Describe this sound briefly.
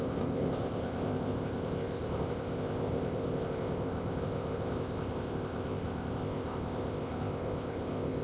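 Vehicle engine and road noise heard from inside the cab while driving, running steadily with the engine note drifting gently up and down.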